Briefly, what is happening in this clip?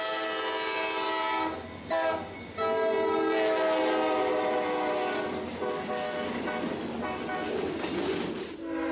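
Diesel locomotive air horns. First a horn blowing as a train approaches, its chord dropping in pitch as the train passes, with wheels clattering on the rails.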